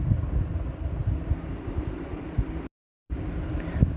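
Steady low background rumble with a fainter hiss, broken by a brief total dropout to silence about three seconds in.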